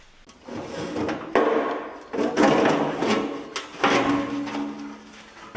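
Several clunks and knocks with scraping, from metal parts and tools being handled on a garden tractor, with a steady low hum coming in near the end.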